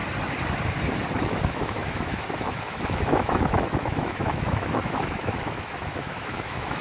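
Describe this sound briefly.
Steady rushing noise of Niagara's Horseshoe Falls pouring into its plunge basin, with wind buffeting the microphone.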